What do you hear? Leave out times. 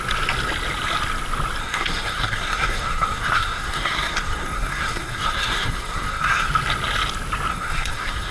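Water rushing and splashing around a racing kayak as it is paddled down a river rapid.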